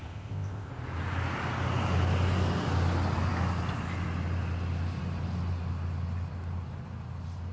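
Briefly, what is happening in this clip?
A motor vehicle passing by.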